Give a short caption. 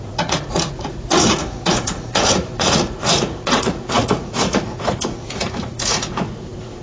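Hand ratchet clicking in short, irregular runs of strokes as the hard top mounting bolts are tightened.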